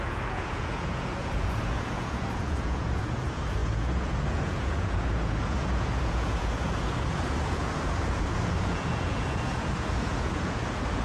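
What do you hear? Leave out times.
Steady city street traffic.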